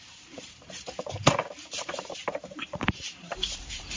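A large kitchen knife chopping through eel and into a wooden chopping block: a few sharp knocks, the loudest about a second in and another about two and a half seconds in, with lighter taps between.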